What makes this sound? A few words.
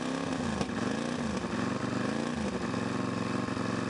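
lawnmower engine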